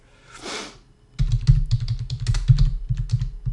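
Fast typing on a computer keyboard, a quick run of key clicks starting about one and a half seconds in. Before it, a short breathy hiss.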